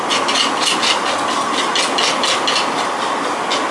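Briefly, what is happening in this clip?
Palette knife dabbing and scraping thick acrylic paint onto a painting board.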